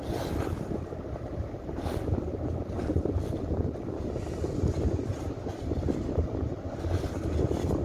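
Small boat under way: a low, steady engine rumble with water rushing past the hull, and wind buffeting the microphone in gusts.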